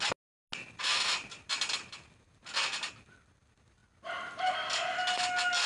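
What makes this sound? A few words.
rooster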